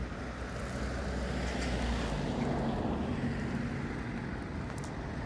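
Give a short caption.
Steady outdoor background rumble of road traffic.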